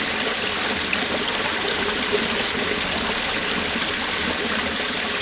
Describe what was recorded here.
Nach einem starken Regen läuft das Wasser vom Parkplatz am Bahnhof Porz in einen Gully. / After a heavy rain the water runs from the parking lot at the train station Porz in a gully.